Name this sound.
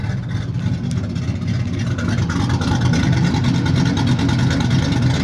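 car engine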